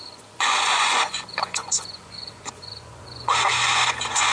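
Spirit-box app on a handheld phone, sweeping radio and giving three short bursts of static about half a second in and near the end, one carrying a brief voice-like fragment, heard as answers to a question put to a spirit.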